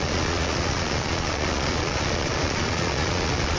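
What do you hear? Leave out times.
Water spilling through a gated concrete dam's spillway and over the weir below, a steady, unbroken rushing noise.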